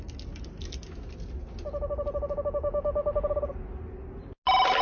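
Screech owl giving a rapid, even trill of about two seconds, starting about one and a half seconds in. Near the end a brief, louder tone cuts in.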